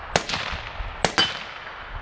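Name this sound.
rifle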